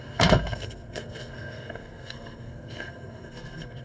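A pair of scissors is put down on a wooden tabletop with one sharp knock about half a second in, followed by faint clicks and rustles of paper card being handled.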